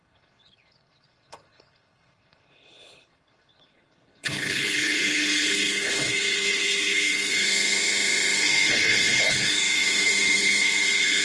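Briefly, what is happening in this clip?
A pump's DOL starter switching the motor on when the auto-start timer runs out.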